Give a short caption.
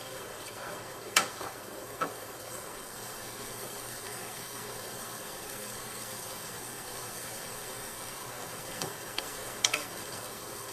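Sardines in tomato sauce with bok choy sizzling in a pot with a steady hiss, a wooden spatula stirring and knocking against the pan every so often.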